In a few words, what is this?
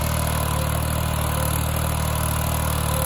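tractor engine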